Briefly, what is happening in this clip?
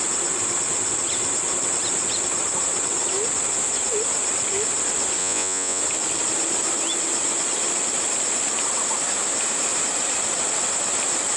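Steady high-pitched drone of insects, a rapid continuous trill, with a few faint short chirps scattered through it.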